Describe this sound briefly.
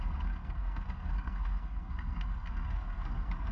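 Van's RV-4's piston engine and propeller running steadily at flying power, heard from inside the cockpit as a loud, unbroken drone.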